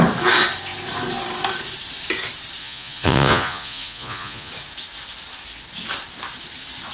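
Plastic Blendtec Rebel blender jar lifted off a Vitamix base with a few clunks, then set down on the counter with a single heavy thud about three seconds in, over a steady hiss.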